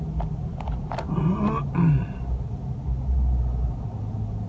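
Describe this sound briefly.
Steady low rumble of a car's engine and tyres, heard from inside the cabin while driving slowly.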